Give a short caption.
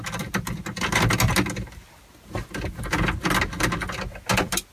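Light, irregular clicking and rattling of a hand tool against plastic dash trim as the trim around a car stereo is screwed down.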